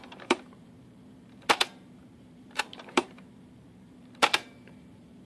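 Fostex X-15 multitracker's cassette transport clicking: about five pairs of sharp mechanical clicks, the play key engaging and the transport dropping straight back out a moment later. The deck automatically stops instead of playing, a transport fault.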